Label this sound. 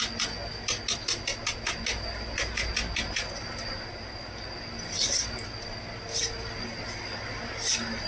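knife cutting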